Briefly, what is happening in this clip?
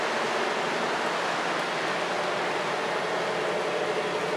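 O-gauge model freight train running on three-rail track.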